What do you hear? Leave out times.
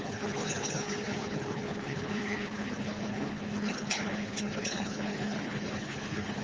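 Steady mechanical hum and noise of workshop machinery.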